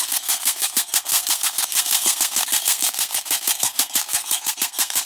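Plastic bottle full of fine white granules being jiggled rapidly on a brick, clattering in fast, even strokes of about eight a second. The shaking settles the grains toward a level.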